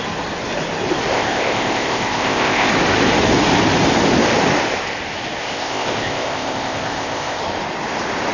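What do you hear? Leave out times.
Small surf breaking on a sandy shore.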